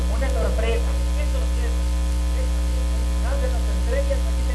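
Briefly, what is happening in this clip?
Loud steady electrical mains hum covering the whole recording.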